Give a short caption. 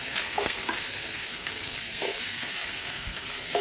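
Minced beef sizzling in hot oil in a nonstick frying pan, a steady hiss as the meat's water cooks off.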